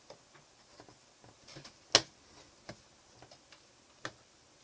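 Scattered, irregular sharp clicks, the loudest about two seconds in, from a wire lead being tapped against a contact to throw sparks across a solenoid circuit, used as fake lightning for an AS3935 lightning sensor.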